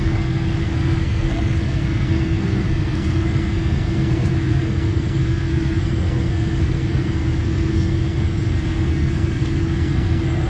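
Cabin noise inside a Boeing 787 Dreamliner taxiing: a steady low rumble from the GE GEnx engines and the rolling airframe, with a constant hum.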